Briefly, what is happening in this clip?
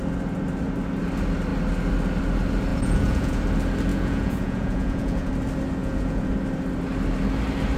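Scania DC9 five-cylinder diesel engine of a double-decker bus running at a steady speed.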